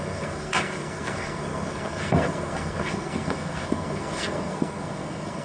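A few short, sharp clicks and taps over a low steady hiss, the loudest about two seconds in: handling noise from a camcorder being adjusted on its mount.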